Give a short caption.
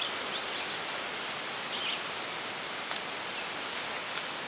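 Outdoor ambience of brushy woodland edge: a steady soft hiss with scattered short, high chirps and calls of small birds throughout.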